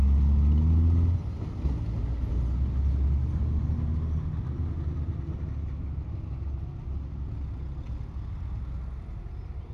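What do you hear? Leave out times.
Engines of WWII German military vehicles driving past on a dirt track, with a Kettenkrad half-track motorcycle passing close.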